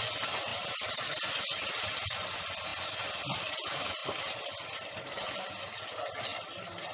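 Onion-tomato masala sizzling in a steel pot after a splash of water, being fried down so the onions soften. A steady hiss, with a few light scrapes of a wooden spoon, swells just after the start and then dies down gradually.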